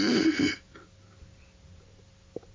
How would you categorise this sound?
Sound effects > Human sounds and actions